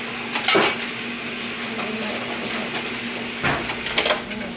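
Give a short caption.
Cooking pots being handled on a stovetop.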